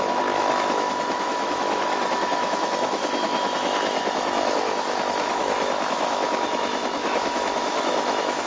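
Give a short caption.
Helicopter running close by, its rotor beating in a fast, even chop over the engine noise, with a steady high whine running through it.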